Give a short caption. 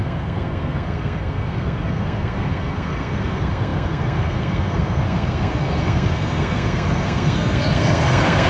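Departing Embraer E170 jet airliner with its two General Electric CF34-8E turbofans.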